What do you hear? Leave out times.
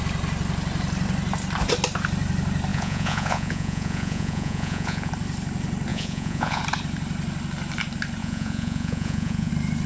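Pickup truck engine running steadily at low revs as the truck crawls slowly along.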